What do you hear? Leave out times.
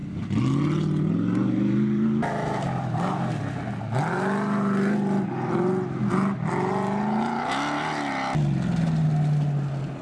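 Off-road race car engines revving hard, their pitch repeatedly climbing and dropping with throttle and gear changes as several cars take the turns in turn.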